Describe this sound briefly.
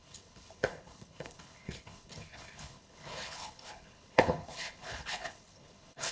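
Kitchen knife slicing through a block of corned beef, with several sharp knocks of the blade on a plastic cutting board as slices come free and a softer sawing sound between them.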